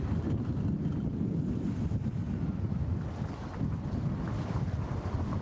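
Cars in a motorcade driving past, their engine and tyre noise mixed with heavy wind buffeting on the microphone, a steady rumble throughout.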